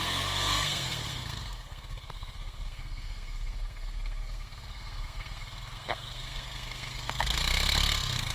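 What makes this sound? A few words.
ATV engine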